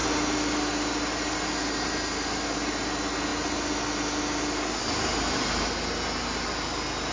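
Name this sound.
sawmill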